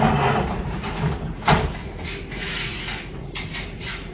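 Cookware clatter at a stove: a pan knocks down at the start, with a sharper knock about one and a half seconds in. Near the end a spatula starts scraping and tapping as raw rice is stirred in a dry frying pan to toast it.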